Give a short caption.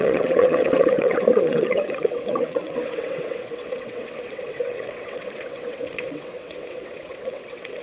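Scuba diver's regulator heard underwater.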